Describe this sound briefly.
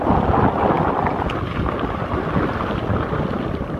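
Wind rushing over the camera microphone while a mountain bike rolls fast down a gravel forest path, the tyres crunching, with scattered small clicks.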